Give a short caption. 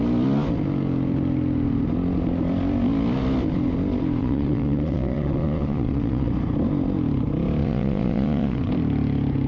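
Motor vehicle engine running continuously, its pitch rising and falling several times as the revs change, over a constant rush of noise.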